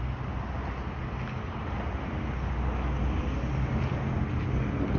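Steady low rumble of highway traffic.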